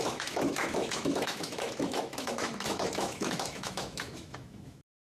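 Small audience applauding, the claps thinning out and then cutting off abruptly about five seconds in.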